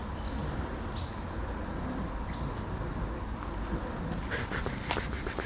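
Outdoor ambience of high, thin chirps repeating about once or twice a second. About four seconds in they are joined by a rapid, even, high-pitched ticking rattle.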